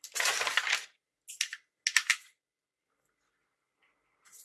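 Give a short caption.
Handling of a book and kraft-paper envelopes.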